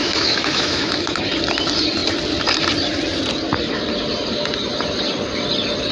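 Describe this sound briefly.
Plastic snack wrappers and a disposable plastic glove crinkling in a hand as litter is picked up from grass: scattered sharp crackles over a steady outdoor background hiss.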